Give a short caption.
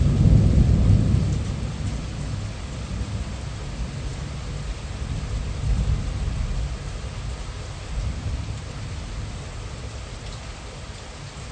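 Steady moderate rain falling.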